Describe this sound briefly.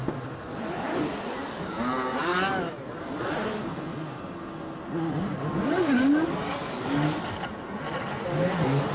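City street traffic: cars and vans passing through a crossing, engines accelerating.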